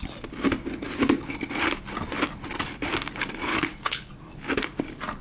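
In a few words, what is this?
ice chewing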